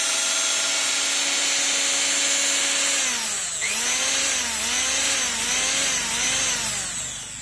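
Mixer grinder's universal motor with a newly fitted armature and carbon brushes, running free at high speed with a steady whine and, just before, judged to run quietly without sparking. About two and a half seconds in its pitch sags, then wavers up and down about twice a second, and it winds down over the last second.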